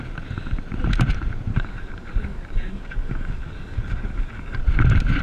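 BMX bike rolling over a dirt track: tyre rumble and wind on the camera, with a rattling jolt about a second in and a louder thump and clatter near the end as the bike hits bumps in the dirt.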